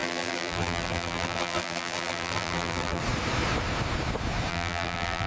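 Jet engines of a twin-engine airliner taxiing: a steady rushing noise, with a deeper rumble coming in about half a second in.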